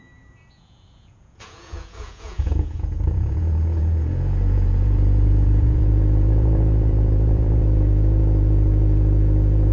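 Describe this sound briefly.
Mitsubishi Lancer Evolution X's turbocharged 2.0-litre four-cylinder being started.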